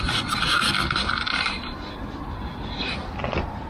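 Rustling and scraping of a soft motorcycle pannier's fabric and straps as the bag is handled to lift it off its rack, loudest for the first couple of seconds, with a single sharp click about three and a half seconds in.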